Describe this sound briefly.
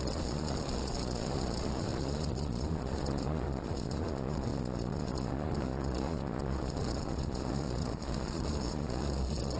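Steady rush of wind and road noise picked up by a camera mounted on a moving bicycle, heaviest in the low end and unbroken throughout.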